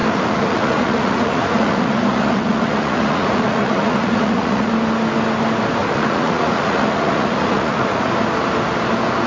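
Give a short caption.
Steady machinery noise of a car ferry, heard on its car deck: a continuous rushing sound with a steady drone beneath it.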